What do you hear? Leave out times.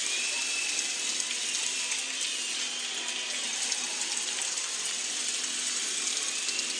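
Hockey arena crowd clapping and cheering after a home goal: a dense, steady patter of applause.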